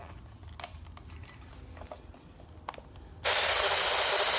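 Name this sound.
spirit box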